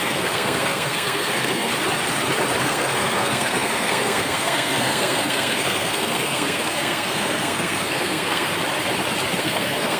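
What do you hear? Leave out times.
Rushing water of a small waterfall pouring over the rocks of a stream, a steady loud hiss.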